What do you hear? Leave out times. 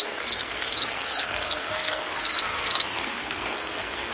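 A small creature's chirping call.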